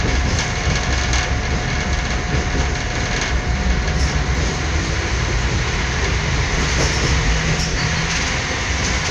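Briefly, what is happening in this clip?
A moving train heard from inside the carriage: a steady rumble and rail noise, with occasional faint clicks of the wheels over the rail joints.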